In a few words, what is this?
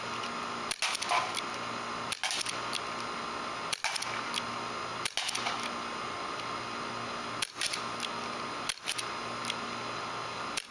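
airsoft pistol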